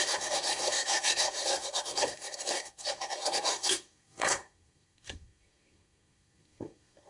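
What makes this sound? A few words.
scrubbing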